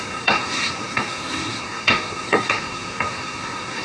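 Wooden spatula stirring chicken pieces in a metal frying pan, knocking and scraping against the pan several times at irregular intervals over a faint sizzle of chicken frying in butter.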